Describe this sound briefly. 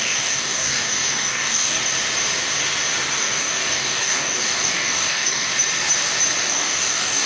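Hydraulic 350-ton double-head horizontal wheelset press running.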